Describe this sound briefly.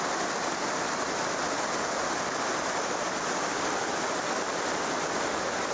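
Shallow river rapids rushing over stones: a steady, loud rush of water.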